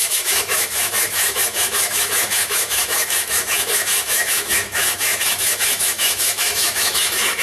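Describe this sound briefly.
A strip of abrasive cloth worked rapidly back and forth, shoe-shine style, around a pitted steel mortar part clamped in a vise, giving a fast, rhythmic, rasping rub.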